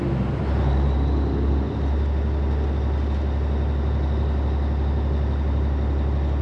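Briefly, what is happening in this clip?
Cabover Peterbilt 362 truck's diesel engine running steadily under way.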